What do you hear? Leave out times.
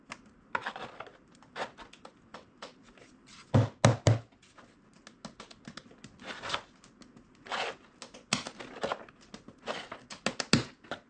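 Scattered clicks, taps and knocks of a ruler being worked under the lip of a battery hatch whose seams are epoxied shut, as it is pried at to break it free.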